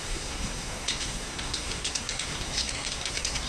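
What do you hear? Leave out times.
Computer keyboard typing.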